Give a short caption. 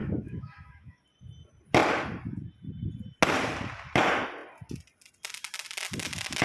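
Ayyan 'Dil Maange More' aerial firework shooting off.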